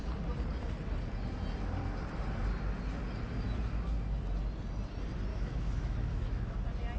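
Outdoor pedestrian-area ambience: voices of passers-by talking over a steady low rumble.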